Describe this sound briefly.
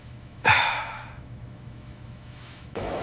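Sound-design effects.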